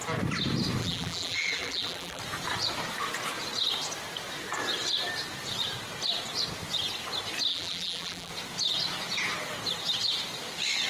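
Birds chirping outdoors: short high chirps at irregular intervals, about one a second, over faint steady background noise, with a brief low rumble just after the start.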